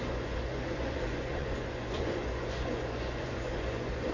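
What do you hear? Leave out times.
Steady mechanical hum with a hiss, like a fan or appliance running, with a few faint knocks.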